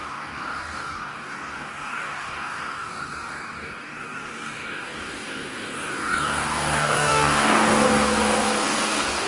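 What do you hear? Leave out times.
Jakadofsky 5000 turbine-powered RC Chinook model helicopter flying, its turbine and twin 1.5 m tandem rotors running.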